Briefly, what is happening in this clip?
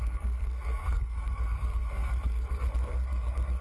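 Wind buffeting the microphone of a handlebar-mounted camera on a fast road-bike descent: a loud, steady, deep rumble.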